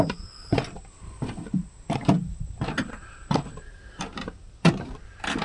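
Footsteps on a wooden boardwalk: a walking pace of short knocks on the planks, about two steps a second.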